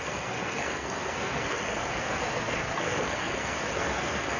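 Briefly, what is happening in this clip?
Water rushing and splashing down a small rocky waterfall and stream: a steady, noisy rush whose tone changes abruptly several times.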